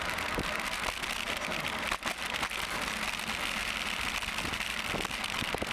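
Steady city street noise heard from a moving bicycle: car engines running nearby over a constant rush of noise, with a few small knocks.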